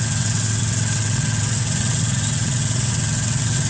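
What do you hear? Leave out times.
Polaris RZR side-by-side engine running at a steady speed.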